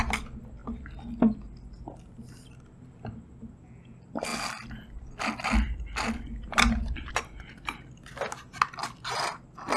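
Close-miked sipping and slurping of mango drink through straws from small paper drink cartons, with crackles as the cartons are squeezed: irregular wet sucks and clicks, thinner for a couple of seconds after the start and then coming thick and fast.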